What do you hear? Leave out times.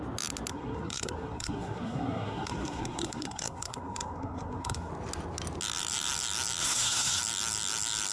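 Fly reel's click-and-pawl ratchet buzzing in irregular bursts as a hooked salmon is played, taking and giving line.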